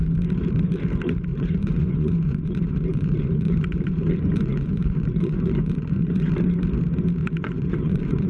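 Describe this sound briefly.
Steady wind rush and tyre-on-road noise picked up by a GoPro mounted on a road bike riding along, with scattered small clicks.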